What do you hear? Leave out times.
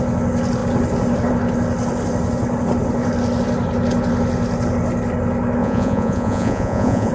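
Boat engine running steadily: an unchanging drone with a strong low hum held at one pitch.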